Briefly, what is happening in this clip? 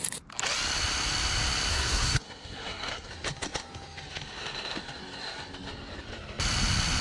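A steel wire brush scrubs the aluminium castings of a Honda CBX125 engine by hand in quick scratchy strokes.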